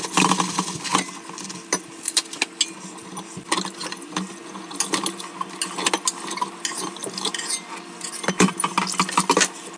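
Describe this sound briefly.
A stainless steel pot being scrubbed and rinsed in a stainless steel sink: irregular metal clanks, knocks and scrapes against the sink, with sloshing water.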